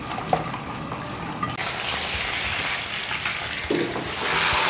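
Pieces of chital fish sizzling in hot oil in a wok: a steady frying hiss that starts suddenly about two seconds in and grows louder near the end. Before it there are only a few soft squelching clicks from a hand mixing marinade in a plastic bowl.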